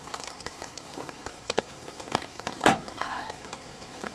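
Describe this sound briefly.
Rain falling on the camp tarp overhead, many drops ticking at irregular moments over a steady hiss.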